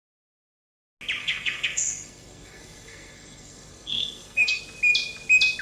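Eurasian nuthatch calling: short, sharp high notes, first a quick run of four starting about a second in, then a pause and a few spaced calls near the end.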